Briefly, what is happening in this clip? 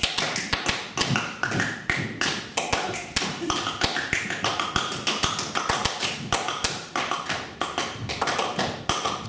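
Tall carved wooden hand drums struck with bare hands in a fast, unbroken stream of strokes.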